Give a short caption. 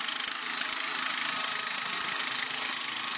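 Small 18 hp Briggs & Stratton engine of a homemade hydraulic-drive tractor running steadily under load while the machine drives and works its front loader.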